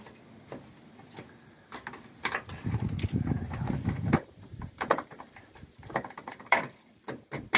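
Plastic headlight assembly being forced into its mounting with a screwdriver: a run of clicks, knocks and scrapes, with a rough rumbling scrape in the middle and a few sharp, loud clicks near the end as the plastic is strained.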